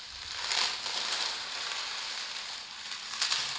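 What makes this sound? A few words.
crumbling char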